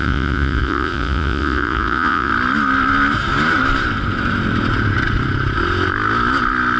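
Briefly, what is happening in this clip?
KTM 500 dirt bike's single-cylinder four-stroke engine revving up and down over and over as it is ridden hard around a dirt track, heard close from a camera mounted on the bike.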